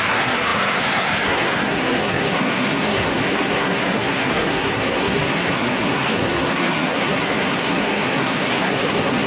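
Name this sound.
river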